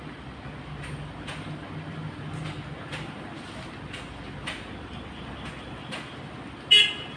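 Pen writing on paper in short strokes over a steady low hum; about six and a half seconds in, a short, loud, high-pitched toot.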